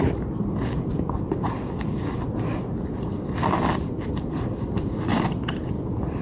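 Bernese mountain dog chewing a tennis ball, gnawing the rubber and tearing away its felt, in irregular crunches and crackles, with a louder burst of crunching a little past halfway.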